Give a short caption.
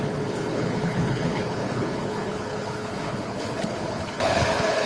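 ShopBot CNC router's gantry being jogged along its rails by its stepper motors: a steady mechanical rumble over a constant hum.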